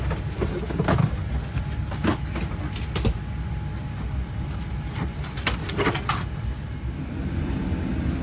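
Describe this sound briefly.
Steady low rumble of a Boeing 787 airliner's cabin noise.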